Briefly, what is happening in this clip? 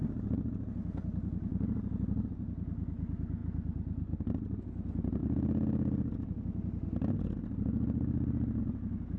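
Triumph Scrambler 1200 XC's 1200 cc parallel-twin engine running at low speed while filtering through stopped traffic.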